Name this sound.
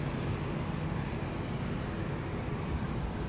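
jet airliner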